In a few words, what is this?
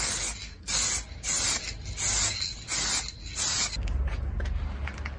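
spray can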